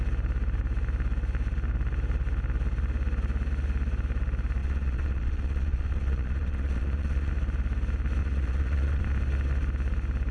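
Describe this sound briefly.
Ride-along sound of a motor vehicle travelling at road speed: a loud, steady low rumble of wind on the microphone over engine and road noise.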